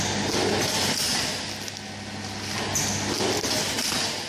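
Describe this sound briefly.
Soontrue vertical form-fill-seal packing machine with an auger powder filler running, bagging glutinous rice powder. A steady hum carries a repeating cycle.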